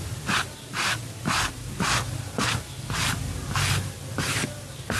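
Rubber eraser rubbed in short back-and-forth strokes on drawing paper, about two faint scratchy swipes a second, with a few light ticks.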